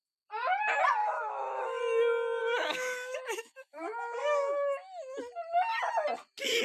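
A black-and-tan dog howling: two long, wavering howls starting about half a second in, then a brief harsh sound near the end.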